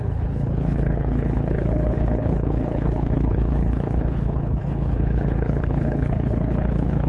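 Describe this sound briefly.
Honda H'ness CB350's single-cylinder engine and exhaust running under way.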